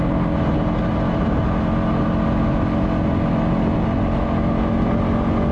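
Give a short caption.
Honda FourTrax Foreman ATV engine running under way.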